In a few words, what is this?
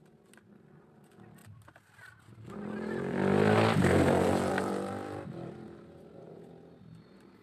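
vehicle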